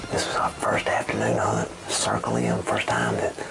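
A man speaking in a hushed whisper.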